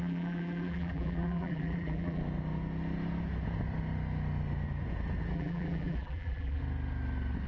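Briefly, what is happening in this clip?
2013 Ducati Hypermotard SP 821's L-twin engine through a Termignoni full race exhaust, heard from on the bike while riding. The engine note rises and falls several times as the bike accelerates and slows, with steadier cruising in between.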